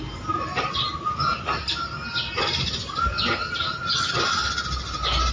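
Small birds chirping, with short high calls scattered throughout and a thin held note through most of it. There are a few light clicks among them.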